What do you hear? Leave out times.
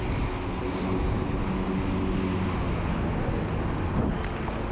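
Wind rushing over an action camera's microphone and city traffic as a mountain bike rolls along a busy street and pavement.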